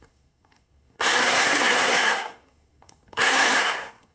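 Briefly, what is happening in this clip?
Multilaser electric mini chopper pulsed in seven short bursts, its motor whining as the blade chops garlic cloves. Light clicks of the lid and container being handled come before the first burst.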